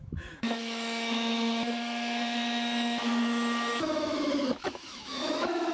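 Cordless drill spinning a hole saw through the plastic front body panel of an ATV, enlarging the snorkel holes: a steady motor whine under load with the rasp of the teeth cutting plastic. It stops briefly about five seconds in, then cuts again.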